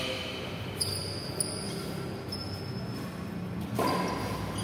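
Badminton rackets hitting a shuttlecock: two light, sharp hits about a second in, each with a short high ringing ping, then a harder hit about four seconds in.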